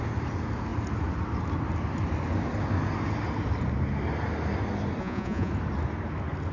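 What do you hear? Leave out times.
Steady road traffic noise of cars passing on a busy street.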